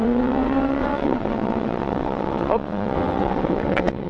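Yamaha FZ1's inline-four engine pulling with a steadily rising pitch for about a second, then dropping and running steadily at lower revs, under constant wind noise on the mic.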